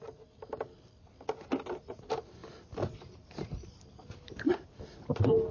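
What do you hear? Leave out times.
Transducer cables being handled and laid along a trolling motor's shaft and mount: scattered rubbing, clicks and light knocks.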